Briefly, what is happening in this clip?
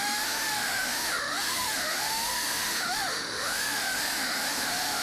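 GEPRC CineLog 35 cinewhoop's brushless motors and ducted propellers whining loudly.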